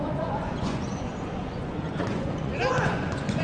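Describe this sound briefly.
Footballers shouting and calling to each other during play, with scattered thuds of the ball being kicked and bouncing on the hard court. A steady low hum runs underneath.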